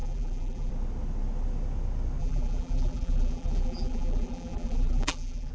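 Semi truck's diesel engine running, heard from inside the cab as the truck is manoeuvred into a parking spot. There is a single sharp click about five seconds in, after which the low engine drone eases slightly.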